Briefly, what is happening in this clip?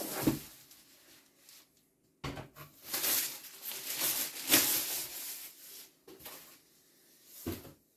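Plastic bag rustling and crinkling and a cardboard box being handled as a SodaStream Terra is unpacked, in two long stretches, with a few sharp knocks.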